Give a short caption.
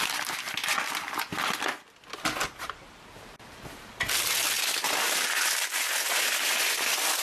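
Crinkling and rustling of an MRE's plastic flameless ration heater bag being handled as the beef ravioli pouch is worked into it. The handling comes in three stretches.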